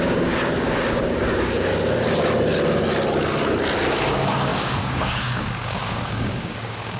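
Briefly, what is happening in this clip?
Piston-engined warbirds passing low as they land.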